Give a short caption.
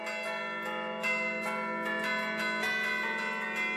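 Several church bells ringing together, heard from inside the belfry: quick, overlapping strikes over the steady hum of the larger bells, with no pause.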